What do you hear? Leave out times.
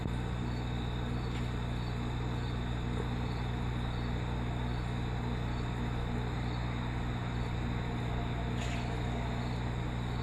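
Steady electrical hum of aquarium filter equipment, with a faint high whine carrying a soft repeating tick.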